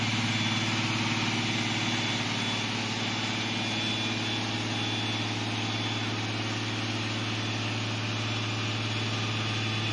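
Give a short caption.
Diesel engine of an underground mining drill rig running steadily as the machine drives.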